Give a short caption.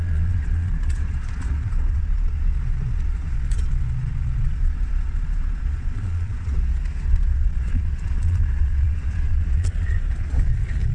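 Land Rover Defender 110 engine running under load as it drives over rough ground, a steady low drone rising and falling with the throttle. Occasional loose rattles and knocks from the vehicle are heard over it.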